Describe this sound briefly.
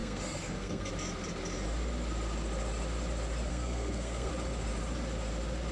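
A vehicle engine runs steadily with a deep drone as it drives a rough dirt track.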